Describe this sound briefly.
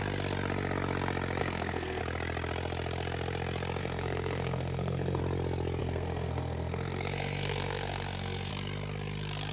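Tractor diesel engine running hard at high revs with a steady, loud note while its rear wheels spin in loose soil.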